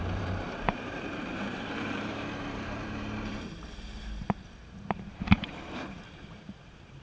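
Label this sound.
jet ski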